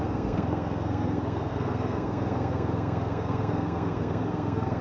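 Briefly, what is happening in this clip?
Castel Garden lawn tractor's engine running steadily while towing a loaded trailer of firewood.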